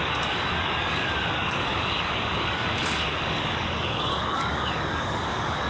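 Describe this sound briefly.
Steady outdoor background hiss with faint tones that slowly rise and fall, no distinct event.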